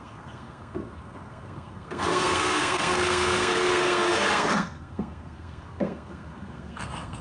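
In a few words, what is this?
power drill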